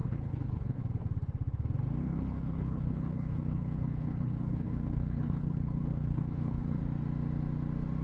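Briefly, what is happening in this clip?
Royal Alloy GT150 scooter's single-cylinder engine running on the move.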